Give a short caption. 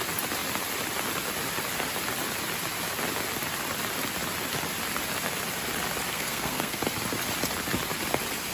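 Steady rain falling on leaves and wet ground, with occasional sharper drop hits.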